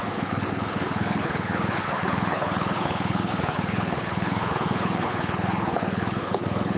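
Small engine running steadily with an even throbbing drone. A couple of light knocks near the end, from a cleaver on a wooden chopping board.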